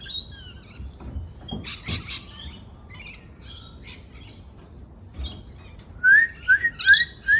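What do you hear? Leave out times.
Wild birds chirping and chattering continuously in the treetops.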